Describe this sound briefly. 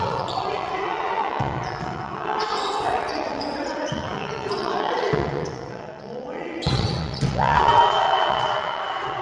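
Indoor volleyball being played in an echoing gym.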